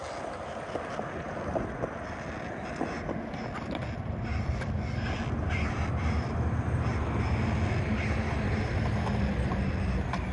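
Skateboard wheels rolling on smooth concrete: a steady low rumble that grows louder from about three and a half seconds in, with a few scattered clicks and a sharp clack right at the end as the board strikes.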